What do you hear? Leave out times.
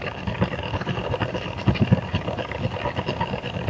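Electric stand mixer running steadily on low speed, beating the fudge icing as the warm butter and water are mixed into the powdered sugar and cocoa.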